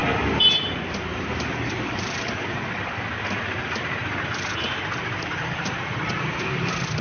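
Steady low rumble of passing road traffic and idling engines, with a brief high-pitched sound about half a second in.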